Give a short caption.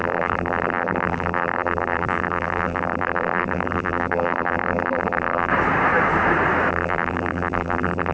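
Weak shortwave AM signal from Radio Congo on 6115 kHz through a Kenwood TS-2000 receiver: a voice faintly heard under steady static and hiss. The audio is muffled and narrow.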